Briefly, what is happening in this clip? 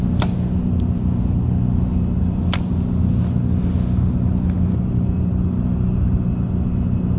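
A steady low machine drone made of several constant tones.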